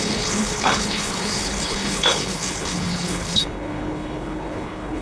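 Knife and fork clinking against a porcelain plate while cutting grilled abalone: three sharp clinks over a steady crackling hiss that cuts off suddenly about three and a half seconds in.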